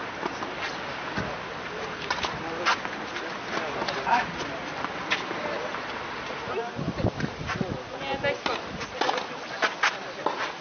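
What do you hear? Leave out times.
Tennis rally on a clay court.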